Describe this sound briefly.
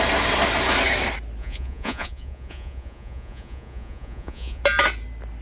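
Horizontal metal-cutting band saw cutting through 2-inch 14-gauge steel square tube.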